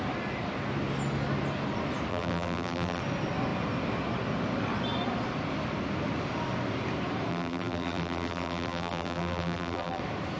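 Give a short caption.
Steady, distant roar of a Boeing 737's jet engines as the airliner rolls along the runway, with a broad rushing noise throughout.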